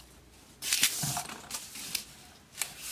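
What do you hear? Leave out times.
Packaging being opened by hand: a box cutter slitting packing tape on a cardboard shipping box.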